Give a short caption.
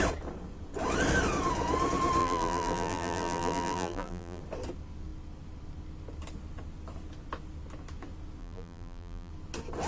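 Electric sewing machine stitching a seam in short runs, its motor whine gliding in pitch as it speeds up and slows, with pauses between runs over a steady low hum.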